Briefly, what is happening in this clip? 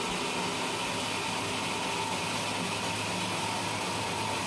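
Band sawmill running, its blade cutting lengthwise through a coconut palm log: a loud, steady hiss of cutting over a constant whine.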